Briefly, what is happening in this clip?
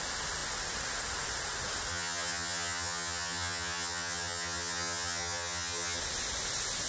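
Water pouring over the tiers of a stepped stone cascade fountain and splashing into its basin.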